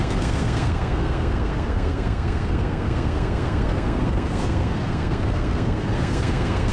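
Wind buffeting a helmet-mounted microphone on a Honda Transalp motorcycle at road speed: a steady, loud rush of wind noise, heaviest in the low end, with the bike's running sound under it.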